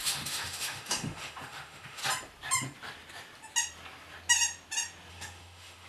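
A squeaky dog toy squeaked about five times in quick succession as a puppy grabs and tugs at it, with scuffling from the rough play.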